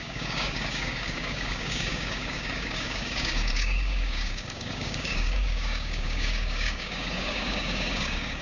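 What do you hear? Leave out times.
Dump truck's diesel engine pulling in the mud, rising in repeated low surges of power.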